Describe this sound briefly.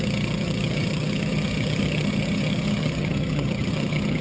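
Racing go-kart engine running hard, heard close up on board the kart. Its note falls and rises again a few times as the kart slows and accelerates through corners.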